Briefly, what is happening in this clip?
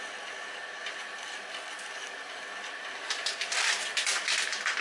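A homemade aluminium-can alcohol stove burning under a steamer pot with a faint steady hiss.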